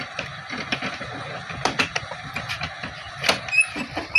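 Irregular knocks and clatter from sacks of unhusked rice being loaded onto a truck, with the sharpest knocks at the very start and about three and a half seconds in.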